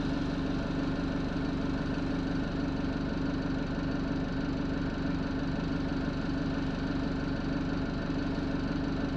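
Alexander Dennis Enviro200 single-deck bus engine running steadily, an even hum with a low drone, heard from inside the passenger saloon.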